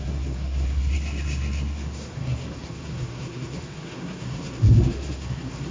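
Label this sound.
crayon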